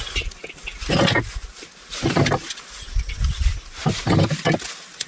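Split wooden kindling sticks being placed and stacked in a steel fire bowl around a newly lit flame: a series of short, separate knocks and rustles, several in quick succession near the end, with low rumbles in between.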